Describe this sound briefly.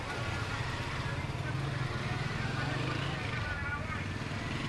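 An auto rickshaw's small engine running steadily in slow, jammed street traffic, heard from inside the rickshaw.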